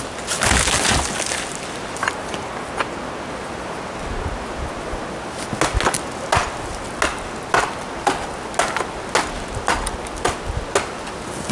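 A hatchet chopping into a birch log: about ten sharp strikes, roughly two a second, starting about five and a half seconds in. Earlier, about half a second in, a carried log thuds heavily onto the ground.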